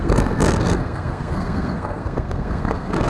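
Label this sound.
RC plane motor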